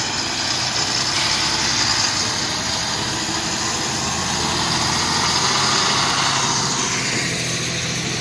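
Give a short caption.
Diesel engine of an Ashok Leyland 4x4 borewell drilling truck running as the truck drives slowly off-road, under a steady hiss.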